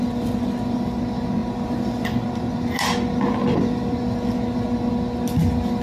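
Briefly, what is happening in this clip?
A steady electrical hum in a workshop, with a few sharp metal clanks as angle iron welded onto a stuck Woodruff key is worked to pry it out of an engine crankshaft.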